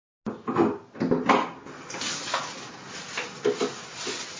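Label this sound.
shopping bags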